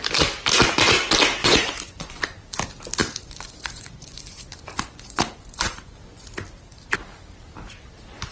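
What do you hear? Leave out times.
Thin plastic bags crinkling and tearing as hands peel them open and squeeze soft clay out of them.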